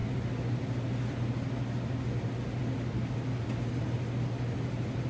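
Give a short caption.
Steady low mechanical hum.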